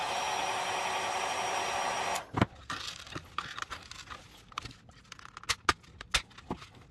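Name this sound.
heat gun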